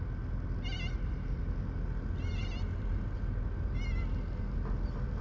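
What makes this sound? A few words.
bird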